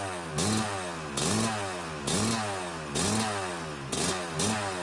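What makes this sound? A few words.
motorcycle engine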